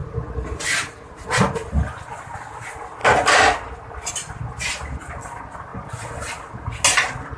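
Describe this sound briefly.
Metal spatula scraping and knocking against a wok in short, irregular strokes as chicken is stirred and sautéed before the soy sauce and vinegar go in.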